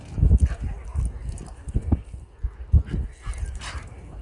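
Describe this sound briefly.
Dogs play-fighting.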